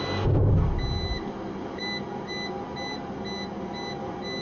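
Front-panel beeper of a Mecer WPRU 10 kVA online UPS giving short high beeps about twice a second as the menu scroll button is pressed. There is a brief low thump about half a second in.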